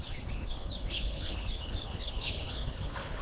Sound effects > Vehicles
Subject : A car honking in Gergueil Date YMD : 2025 04 27 17h03 Location : Gergueil France. Hardware : Zoom H5 stock XY capsule. Weather : Processing : Trimmed and Normalized in Audacity.